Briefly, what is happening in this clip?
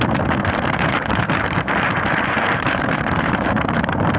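Strong wind blowing on the camera microphone, a steady rushing noise with no let-up.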